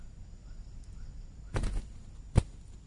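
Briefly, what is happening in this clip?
Spotted doves fighting, their wings striking in sharp slaps.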